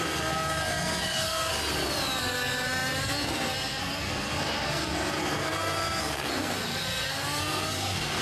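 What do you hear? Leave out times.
Outrage Velocity 50 N2 nitro RC helicopter flying aerobatics.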